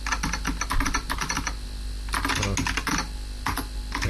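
Computer keyboard typing: two quick runs of keystrokes with a short pause between, then one sharp single keystroke near the end.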